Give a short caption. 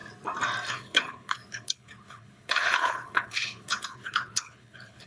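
Reloading press working spent brass rifle cases one after another, depriming and neck-sizing them: irregular metallic clicks, clinks and clacks of brass and steel.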